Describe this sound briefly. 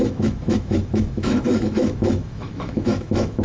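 Felt-tip black marker scratching across a canvas board in runs of quick, short strokes with brief pauses, as it inks feather lines.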